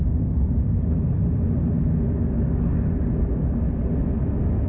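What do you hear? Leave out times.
Steady low road-traffic rumble.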